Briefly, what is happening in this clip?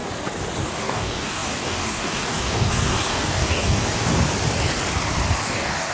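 Steady rush of a small river tumbling over rocks in a cascade, with gusts of wind buffeting the microphone in low, uneven rumbles.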